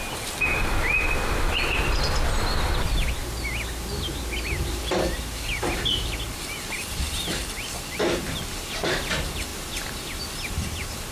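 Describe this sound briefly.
Small birds chirping on and off.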